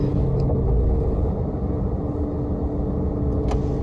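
Inside a moving vehicle's cabin: steady engine hum and road rumble, with a single sharp click near the end.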